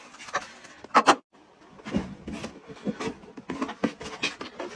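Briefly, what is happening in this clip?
Arm & Hammer powder being scraped and shaken out of its cardboard box, with a plastic scoop rasping against the cardboard.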